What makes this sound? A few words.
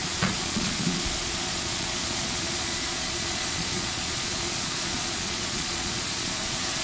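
hiss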